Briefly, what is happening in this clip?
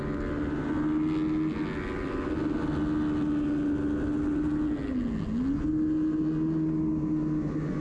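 Kawasaki Ninja 400 parallel-twin engine at full race pace, heard from onboard over wind rush.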